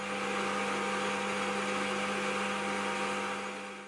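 Warco GH1330 gear-head metal lathe running with its spindle turning brass bar stock: a steady hum with a faint hiss above it. It fades in over the first second and fades out near the end.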